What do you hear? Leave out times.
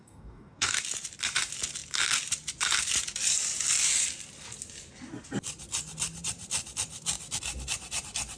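A wooden hand spice grinder grinding over a bowl with a dense, gritty scratch.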